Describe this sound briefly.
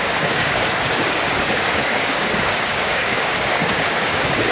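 Steady heavy rain, a dense, even hiss of drops on water and ground.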